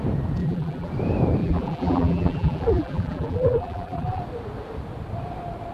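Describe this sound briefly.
Wind buffeting the microphone of a camera flying with a tandem paraglider.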